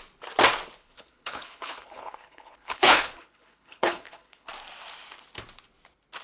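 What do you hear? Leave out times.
A cardboard kit box and sealed plastic bags of parts being handled.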